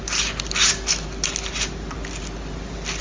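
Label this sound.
spoon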